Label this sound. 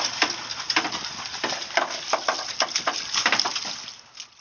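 electric fishing reel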